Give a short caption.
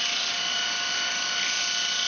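Bench grinder running with the steel shaft of a pry-bar carbide turning tool held against the wheel, grinding a rounded rub bevel into its underside. The sound is a steady whine with a continuous hiss of metal grinding.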